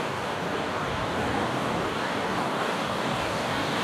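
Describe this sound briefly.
Sea surf washing on the shore.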